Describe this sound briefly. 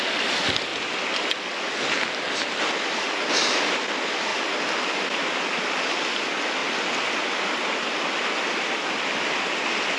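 Shallow river water flowing steadily over stones, a constant rushing with no change in level.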